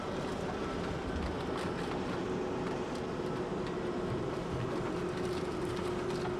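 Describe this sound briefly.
Diesel engines of a Tigercat 234B log loader and a John Deere 748L grapple skidder running steadily, with a backup alarm beeping on and off.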